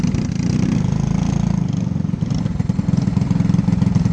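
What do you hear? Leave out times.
Briggs & Stratton LO206 kart engine, a single-cylinder four-stroke, running steadily close to the microphone with no big revs.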